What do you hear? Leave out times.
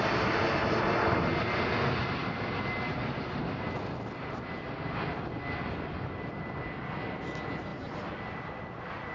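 Airbus A380's four jet engines passing overhead.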